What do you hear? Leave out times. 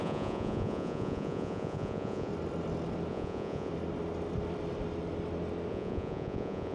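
Motorbike riding in city traffic: steady engine drone with wind and road noise and a constant high hum.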